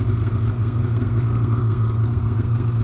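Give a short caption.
Snowmobile engine running under way on a trail.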